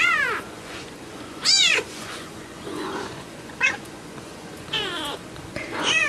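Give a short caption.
Newborn kittens mewing.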